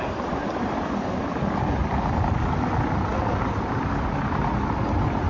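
Steady low rumble of city street ambience, a little louder around the middle.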